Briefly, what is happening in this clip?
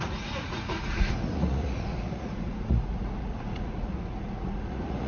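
Car door clunks.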